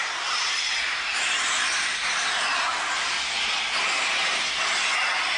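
Steam locomotive Flying Scotsman, an LNER A3 Pacific, moving off with a loud, steady hiss of steam blowing from its open cylinder drain cocks.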